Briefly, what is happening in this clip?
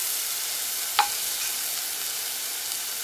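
Beef steak sizzling in a frying pan.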